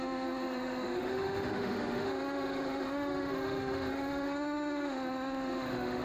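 Racing quadcopter's electric motors and propellers whining as heard from the drone's onboard camera, a steady high hum whose pitch wavers slightly up and down as the throttle changes.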